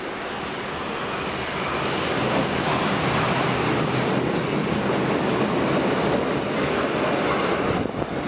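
Berlin U-Bahn train pulling out of an underground station and gathering speed: a steady rumble of wheels and running gear with some clatter. It grows louder over the first couple of seconds, then holds.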